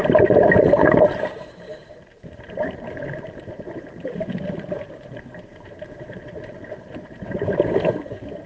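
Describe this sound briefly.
Scuba regulator breathing heard underwater.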